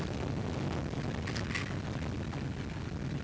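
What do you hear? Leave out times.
Magnum XL-200 roller coaster train, fibreglass coaches on nylon wheels, running along its steel tubular track, heard from on board: a steady loud low rumble.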